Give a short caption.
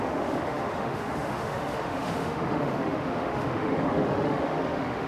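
Steady rushing background noise with no clear pitch, with a few faint, brief high chirps.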